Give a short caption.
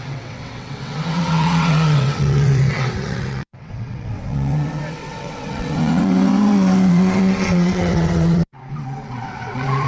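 Historic racing cars accelerating hard up a hill road through a hairpin, one after another, engines revving with pitch rising and falling through the gears.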